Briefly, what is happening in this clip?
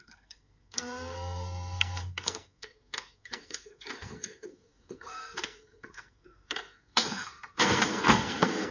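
Epson WorkForce Pro WF-C5210 inkjet printer printing a page, faintly heard. First come clicks and a short motor whirr as it takes in the paper.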